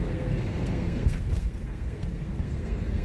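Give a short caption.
Airliner cabin noise while the plane moves along the ground: a steady jet-engine drone and deep rumble.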